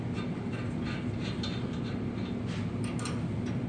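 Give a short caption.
Scattered light metallic clicks and taps as the band saw's blade-guide blocks and their fittings are loosened and worked out by hand, over a steady low hum.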